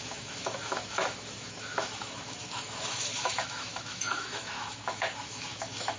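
Wooden spatula scraping and tapping against a non-stick frying pan as a soft rice-flour pancake is lifted and folded out, giving scattered soft clicks and knocks, the sharpest about a second in and about five seconds in, over a low steady hum.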